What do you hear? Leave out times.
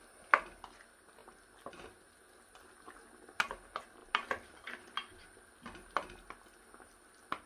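Spatula knocking and scraping against a stainless steel pot while stirring pork hocks in sauce: irregular clicks and knocks.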